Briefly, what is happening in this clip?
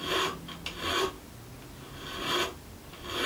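Short scraping strokes of a thin hand-held abrasive tool on the wood of a guitar headstock, cutting the small central notch of an open-book headstock shape.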